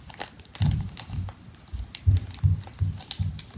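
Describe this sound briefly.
A small toy's wrapper being crinkled and torn open by hand, with scattered crackles and a few low thumps.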